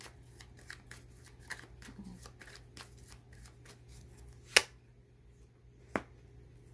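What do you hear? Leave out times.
A deck of tarot cards being shuffled by hand.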